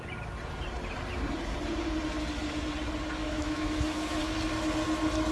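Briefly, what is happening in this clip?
Small remote-controlled net-laying boat running back across the water.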